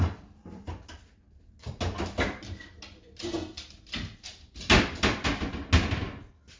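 Kitchen cupboard doors and cookware knocking and clanking in an irregular run while someone rummages for a pan lid. Near the end a glass lid is set on a frying pan.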